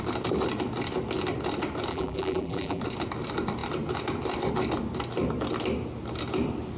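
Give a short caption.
Ratcheting service valve wrench clicking rapidly as the AC condenser's service valve stems are backed out, opening the valves to release the refrigerant charge into the repaired line set, over a steady low hum. The clicking comes in long runs with brief pauses.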